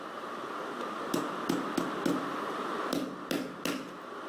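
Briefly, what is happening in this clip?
Steel claw hammer striking an LG Dynamite phone held against a tile floor: about ten sharp blows in quick runs.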